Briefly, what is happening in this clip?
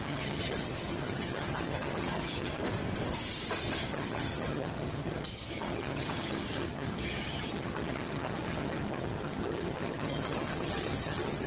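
Freight train cars rolling past, their steel wheels clicking over the rail joints again and again over a continuous rumble.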